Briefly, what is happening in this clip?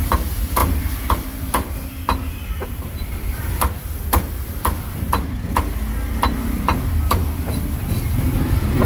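A cleaver chopping roast meat on a chopping block.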